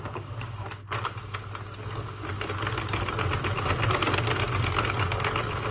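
Hand-cranked Sentro 48-needle knitting machine turning, its needles and gear ring making a rapid run of clicks as a row is knitted, with a brief pause about a second in.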